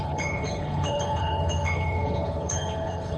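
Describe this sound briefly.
Wind chimes ringing at irregular intervals, with overlapping tones that hang on after each strike. Beneath them is a low, distant jet rumble from the airliner high overhead, slowly fading.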